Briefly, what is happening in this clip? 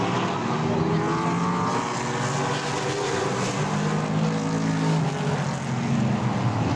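Super late model race cars' V8 engines running on the track. Several engine notes overlap, rising and falling as the cars accelerate, lift and pass by.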